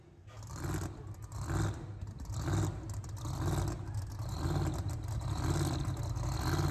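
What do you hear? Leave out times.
Hot-rod and rat-rod truck engines revving and accelerating in repeated runs, the exhaust note rising and falling.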